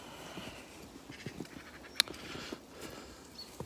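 Footsteps crunching through snow, with a single sharp click about two seconds in.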